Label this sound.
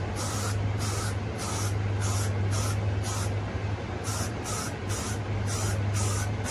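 hairspray can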